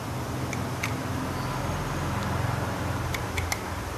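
A few light clicks from a spinning reel's bail arm and line roller being handled, one about a second in and three close together near the end, over a low steady hum.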